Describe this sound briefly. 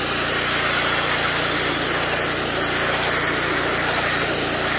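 Gas-engine pressure washer running, its water jet hissing as it sprays a truck grille.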